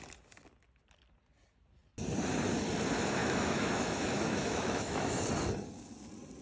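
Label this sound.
blow torch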